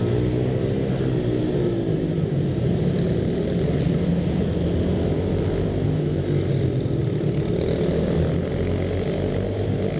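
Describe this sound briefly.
Minibike engine running hard under race throttle, its pitch rising and falling continuously as the rider accelerates and backs off through the turns, with other minibikes close by.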